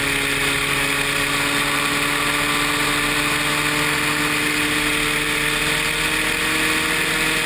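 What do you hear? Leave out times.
Paramotor engine and propeller running steadily at a loud, constant throttle, with a rushing noise over it.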